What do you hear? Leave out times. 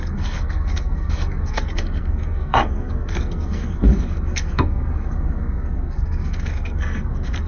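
Scissors cutting through a black three-ply disposable face mask: a run of small crisp snips and rustles of the fabric.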